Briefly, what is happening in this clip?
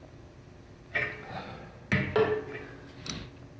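Adjustable wrench clinking and scraping on a brass pipe fitting as it is fitted, turned and repositioned to tighten the fitting into the air compressor tank. The sound comes in about five short bursts of metal clicks.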